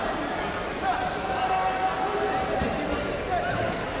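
Background sound of a large indoor sports hall: distant voices and a few dull thuds echoing, the clearest about a second in.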